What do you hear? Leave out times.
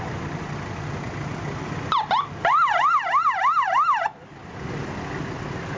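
Fire engine sirens sounding in short bursts as the trucks pass.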